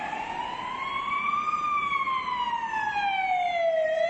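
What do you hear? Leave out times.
Ambulance yelp siren warbling fast.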